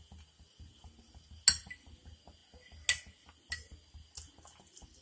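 Steel ladle clinking against a cooking pan of boiling soup stock: about four sharp, separate clinks with a brief ring, the loudest a little under two seconds in.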